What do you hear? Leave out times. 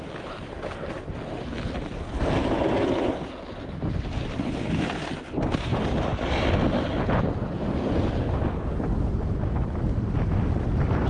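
Snowboard sliding and scraping over packed snow, with wind rushing over the action camera's microphone.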